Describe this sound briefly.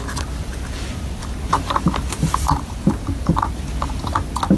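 Silicone octopus pop-it fidget toys being pressed by hand, their bubbles popping in irregular soft clicks and snaps.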